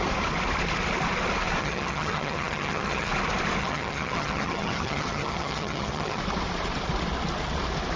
Sound effects > Natural elements and explosions
Small Waterfall in a park
Recorded in a park in Lviv, this gentle waterfall sound captures a peaceful, natural flow. Shared for ambient creators and nature lovers. Enjoy!
nature, waterfall, field, calming, forest, sounds, stream, ambient, recording